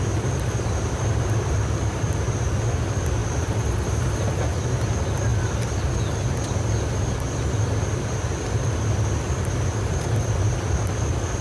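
Steady high-pitched insect trill over a constant low hum, with a few faint clicks.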